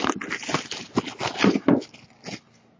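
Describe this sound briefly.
Packaging on a sealed football trading-card box being torn open and handled.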